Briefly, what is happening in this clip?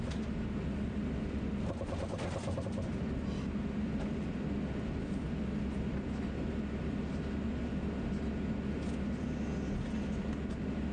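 Cabin noise of an Airbus A350-900 taxiing.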